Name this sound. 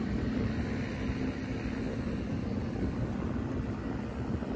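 aircraft engine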